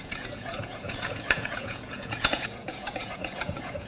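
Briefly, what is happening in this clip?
Wire whisk beating a wet egg-yolk, herb and mustard condiment in a stainless-steel bowl.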